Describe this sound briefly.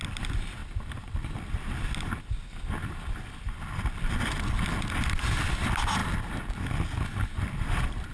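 Skis hissing and scraping over packed snow during a run down a narrow tree track, heard close from a camera worn by the skier, with wind on the microphone. Irregular louder scrapes and knocks come through.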